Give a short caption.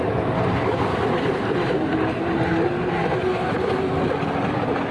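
Racing stand-up jet ski engines running at speed, the engine note stepping up and down as the throttle changes, over a steady rush of spray and wind.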